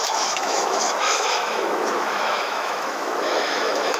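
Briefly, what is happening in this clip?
Rustling and handling noise as pine branches brush close to a handheld camera, in short scrapes over a steady hiss.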